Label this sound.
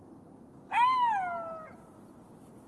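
jackal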